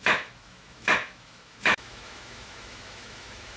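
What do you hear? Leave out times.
A kitchen knife chopping through a green pumpkin on a wooden cutting board, about a dozen sharp chops in an even rhythm.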